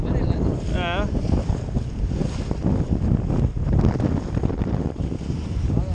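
Wind buffeting the microphone aboard a small inflatable lifeboat on choppy sea, a rough, gusting rumble with water noise beneath it. A short wavering voice-like call sounds about half a second in.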